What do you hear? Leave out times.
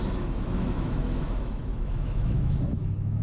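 Steady road and wind noise from a vehicle on the move.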